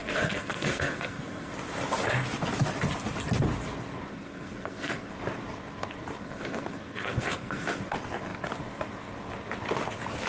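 A cat chewing saury off a plate: small, irregular clicks and smacks, with a louder dull thump about three seconds in.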